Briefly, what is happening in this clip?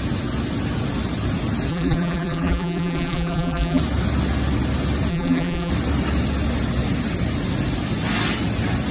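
Steady, hissy machinery noise from a spring production line, where a powered roller conveyor carries steel bars through an induction heater.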